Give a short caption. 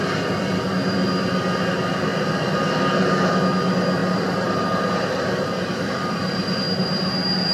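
Steady rumble of long BNSF double-stack freight trains rolling past.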